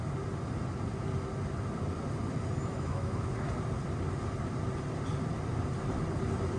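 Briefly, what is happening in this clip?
Running noise heard from inside a Plane Train car, a rubber-tyred automated people mover, as it travels along the tunnel guideway: a steady rumble.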